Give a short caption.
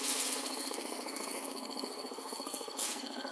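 Electric stand fan running with a homemade PVC-pipe blade, a steady hum underneath.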